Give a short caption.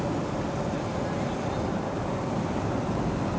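Steady road and engine noise heard from inside a moving vehicle in city traffic, with a few brief hissing swells.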